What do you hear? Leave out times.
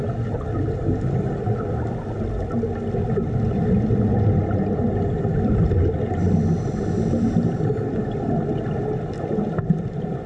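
Underwater sound of scuba divers' breathing and bubbles: a steady muffled rumble.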